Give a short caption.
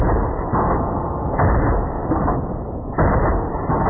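Short-barrelled AK in 7.62×39 firing through a four-port prototype muzzle brake.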